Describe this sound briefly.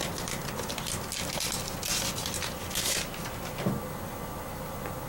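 A paper tea-bag wrapper being torn open and crinkled: a flurry of sharp crackles that thins out to a few light ticks.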